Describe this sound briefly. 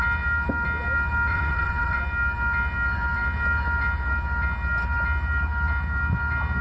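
An approaching freight train heard from a camera lying beneath the track.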